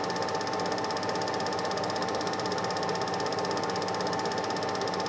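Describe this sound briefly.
Super 8 film projector running: a steady mechanical whirr with a fast, even clatter from the film advance and a constant hum.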